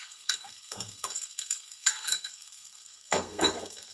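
Melted butter sizzling faintly in a frying pan while mashed roasted garlic is scraped out of a glass bowl into it with a spoon, giving a string of short scrapes and taps. A louder knock comes a little over three seconds in.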